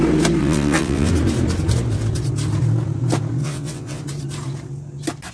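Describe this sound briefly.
Steel trowel scraping, stirring and scooping damp cement mortar against the sides of a plastic bucket and into a plastic pot mould, in many short scrapes and taps with one louder knock.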